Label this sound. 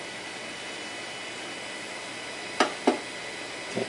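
3D printer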